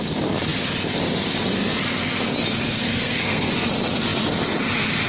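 Small quadcopter's electric motors and 8-inch propellers buzzing steadily as it hovers and flies low.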